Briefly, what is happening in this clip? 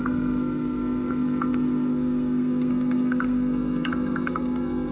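Nespresso capsule coffee machine brewing, its pump giving a steady hum as coffee runs in a thin stream into a cup, with a few faint ticks.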